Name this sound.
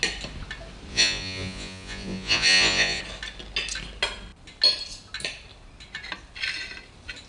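cutlery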